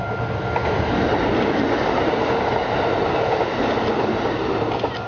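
Kintetsu electric train running along the platform track, a rumble of wheels on rails that builds about half a second in and eases near the end. A steady tone stops just after the start.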